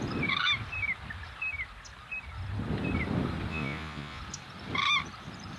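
Birds calling outdoors: short falling chirps repeat every half second or so, with a louder, fuller call about half a second in and again about four and a half seconds in. A low rumble runs underneath.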